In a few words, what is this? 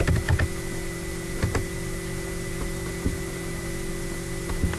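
computer keyboard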